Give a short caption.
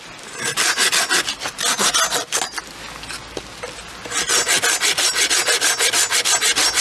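Rico RC2250 pruning saw cutting through a green (not dry) walnut branch in quick back-and-forth strokes.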